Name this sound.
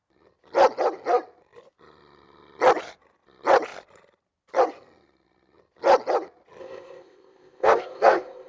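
dog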